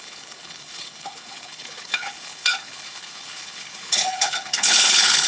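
Wooden spatula scraping boiled cassava leaves off a plate into a steel wok of simmering tempoyak paste, with a few light scrapes and taps. About four seconds in, the spatula stirs the wet leaves through the hot paste, and a loud sizzling and stirring noise peaks near the end.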